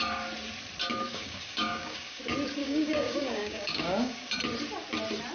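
Chicken and browned onions frying in oil in a large steel pot, sizzling steadily while a metal spatula stirs and scrapes against the pot every second or so. This is the long bhuna stage of browning the chicken for pulao.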